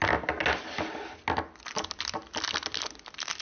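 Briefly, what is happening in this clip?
Hands crinkling and tearing open a small shiny plastic blind-bag wrapper around a toy.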